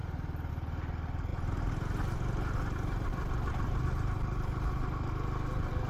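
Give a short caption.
Yamaha R15M motorcycle being ridden, its single-cylinder engine running under a heavy rush of wind over the microphone.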